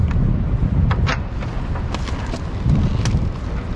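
Wind rumbling on the microphone, with about five sharp clicks and taps as hands handle the mast's broken aluminium gooseneck fitting, whose pin has sheared.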